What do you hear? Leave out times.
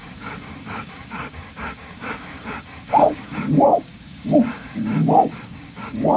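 Dog barking repeatedly, short barks in bouts of two or three, about a dozen in all.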